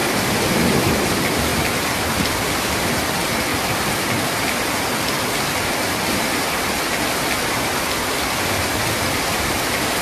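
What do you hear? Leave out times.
Heavy tropical rain falling steadily, with low rumbles of thunder rolling in several times.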